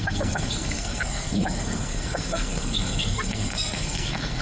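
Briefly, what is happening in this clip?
Grey francolin foraging on the ground.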